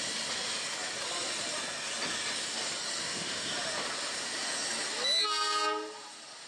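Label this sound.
train horn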